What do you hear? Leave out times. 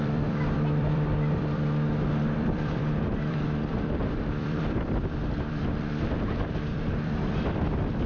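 Outboard motor of an inflatable dinghy running steadily at speed, a steady low hum. Wind buffets the microphone.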